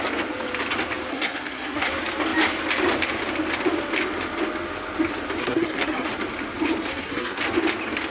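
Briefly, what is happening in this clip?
A vehicle engine drones steadily while the vehicle jolts along a rough, muddy dirt road. Frequent short rattles and knocks run through it.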